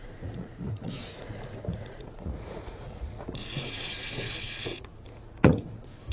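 Fishing reel ratcheting irregularly as line is worked on the rod, with a brief hiss a little past halfway and one sharp knock about five and a half seconds in.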